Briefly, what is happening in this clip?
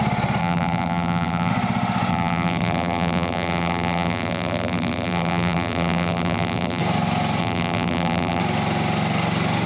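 Homemade articulated four-wheel-drive mini tractor's engine running steadily as the tractor drives across snow.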